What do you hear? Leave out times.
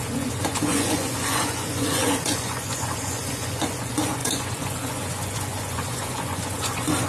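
Gram-flour Bombay chutney bubbling in a metal pot while a steel ladle stirs it, with scattered clicks and scrapes of the ladle against the pot.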